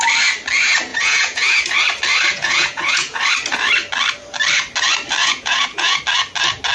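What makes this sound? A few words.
lovebird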